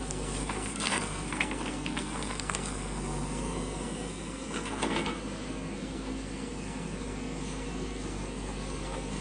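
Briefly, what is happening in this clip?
JCB 3DX backhoe loader's diesel engine running steadily under load as the backhoe arm works, with a few short knocks and scrapes.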